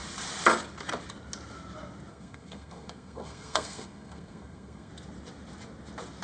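A kitchen knife cutting through a crumble cake on a cardboard tray: a few scattered knocks and scrapes as the blade presses down through the crumb and meets the board, the sharpest just under a second in, with quiet room tone between.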